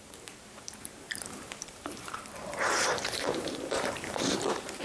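Biting into and chewing a slice of pizza, the crust crunching in several loud bursts starting about two and a half seconds in.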